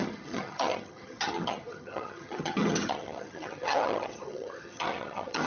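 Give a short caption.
Irregular metal clanks and knocks from hand tools and hardware as a car's fuel-tank strap is undone and the tank is brought down from underneath.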